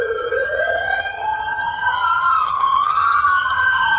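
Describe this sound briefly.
Police siren wailing.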